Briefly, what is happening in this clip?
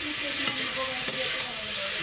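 Chopped eggplant and tomato sizzling as they fry in oil in a metal wok, with a metal ladle scraping and clicking against the pan as they are stirred.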